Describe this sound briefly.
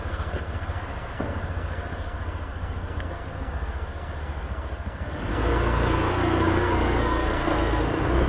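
Motor scooter's small engine running low and steady.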